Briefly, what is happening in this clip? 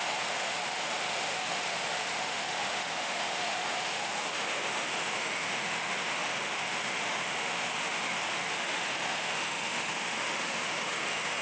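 Steady drone of a single-engine propeller airplane's piston engine and propeller heard inside the cabin in flight, mixed with rushing wind noise.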